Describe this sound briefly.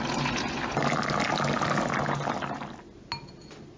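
Kimchi stew bubbling in an earthenware pot (ttukbaegi).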